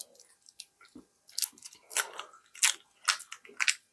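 Eating Mamba fruit chews, the candy being unwrapped and chewed: a series of short crinkly crackles, about six, spaced roughly half a second apart.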